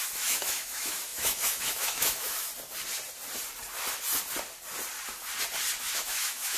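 Cloth rag wiping over a faux-leather chair back in quick repeated rubbing strokes, about two to three a second, drying off leather cleaner.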